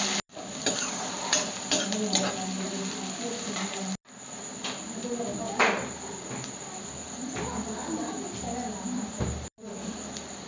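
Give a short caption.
Onions, green chillies and garlic sizzling in hot oil in a kadhai, with a metal ladle stirring and scraping against the pan in frequent short clicks.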